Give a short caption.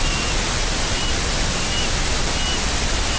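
Loud, steady hiss of static from the nest camera's microphone.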